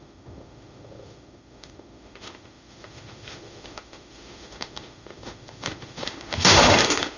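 Plastic popcorn bag crinkling as a cat paws into it: faint crackles at first, then two loud crinkling rustles about a second and a half apart near the end.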